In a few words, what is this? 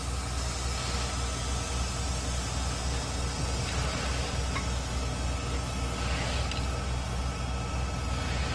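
brake caliper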